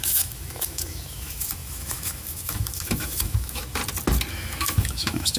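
Scattered light clicks, rustles and a few soft knocks of hands handling blue painter's tape against the plastic Apple IIgs case.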